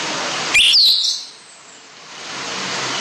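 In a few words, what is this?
songbird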